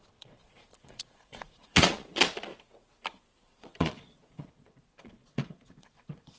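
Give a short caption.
Irregular knocks, bumps and rustles of a handheld camera being moved and handled.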